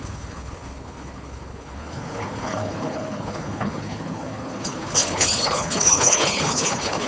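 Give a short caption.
Komatsu hydraulic excavator's diesel engine running steadily as it digs.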